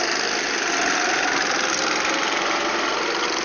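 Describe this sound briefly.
Several go-kart engines running on a track, revving up and easing off as the karts pull away and lap, their pitch rising and falling again and again as they come and go.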